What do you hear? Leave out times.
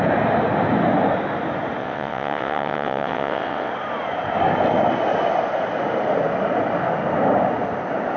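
Avro Vulcan XH558's four Rolls-Royce Olympus jet engines as the bomber flies past: a steady rush of jet noise.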